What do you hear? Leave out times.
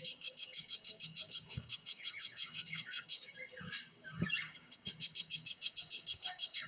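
Parrot nestlings begging.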